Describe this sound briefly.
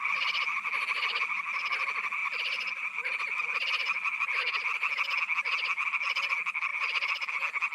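A dense chorus of many frogs croaking at once, calls overlapping into a steady, unbroken wall of sound.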